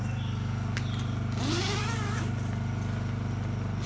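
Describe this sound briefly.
Steady low drone of a vehicle engine running.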